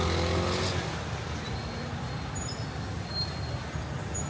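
A motor vehicle's engine running close by for about the first second, then a steady low rumble of street traffic.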